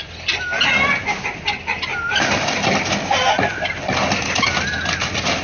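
Caged birds calling over and over, a short wavering call about every second and a half. A few sharp knocks come in the middle, as a wooden pole strikes in and around the enclosure.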